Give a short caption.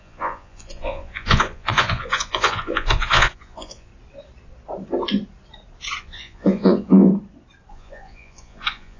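Computer keyboard typing in short, irregular runs of keystrokes, with a few mouse clicks.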